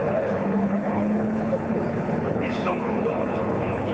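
Racing truck's diesel engine running past on the circuit, a steady engine note that holds for about a second and then merges into a constant wash of track noise.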